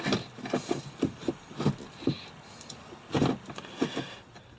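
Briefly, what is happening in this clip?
Gear lever of a 2011 VW Jetta TDI's six-speed manual, fitted with a new DieselGeek short shifter, being run through the gears.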